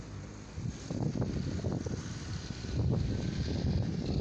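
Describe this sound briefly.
Engines of vehicles passing on a street, their pitch rising and falling a couple of times over a steady low rumble.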